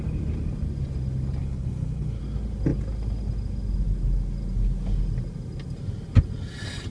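Vehicle engine running at low speed, heard from inside the cab; its low drone drops away a little over four and a half seconds in. A single sharp knock about six seconds in.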